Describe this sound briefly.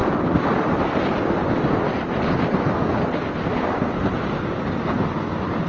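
Wind rushing over the microphone of a moving motorcycle, mixed with road and engine noise as a steady rush with no clear engine note.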